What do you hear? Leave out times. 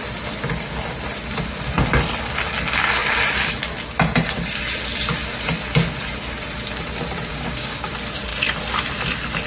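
Gochujang lettuce pancakes with ground pork sizzling steadily in oil in a multi-well nonstick frying pan, with a few sharp clicks and scrapes as a nylon turner and wooden spatula flip them.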